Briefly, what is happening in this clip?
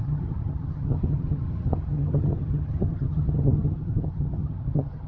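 Wind rumbling on the microphone of a handheld walking camera, with irregular light knocks through it.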